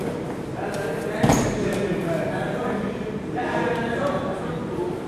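A body thumps onto a padded mat about one and a half seconds in, as a grappler rolls through from the turtle position, with scuffling on the mat and low indistinct voices around it.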